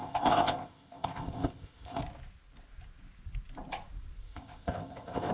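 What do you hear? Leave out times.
Irregular metallic clicks, clanks and scrapes of hardware being handled and fitted while a log is set up on a chainsaw mill, with a few louder knocks.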